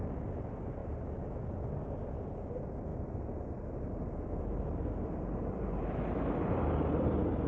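Diesel bus engine rumbling at low speed close by, growing louder about six seconds in as the bus pulls away.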